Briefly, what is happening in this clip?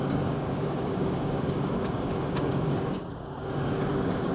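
Steady cabin noise of an Airbus A330-300 taxiing: the Rolls-Royce Trent 700 engines humming at low thrust over a deep rumble from the airframe and wheels.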